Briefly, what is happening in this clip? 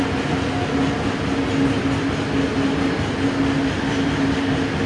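Running noise heard inside a moving elevated metro train car: a steady rumble with a constant hum.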